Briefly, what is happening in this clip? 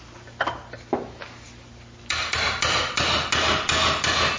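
Hand hammer striking the iron fittings of a wooden wagon neck yoke clamped in a vise.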